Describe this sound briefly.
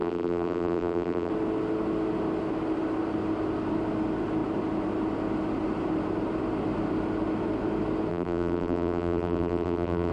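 A 2017 Jeep Renegade Trailhawk's 2.4-litre four-cylinder engine hums at a steady, unchanging pitch while its tyres rush continuously over a dirt road as it drives along at an even speed.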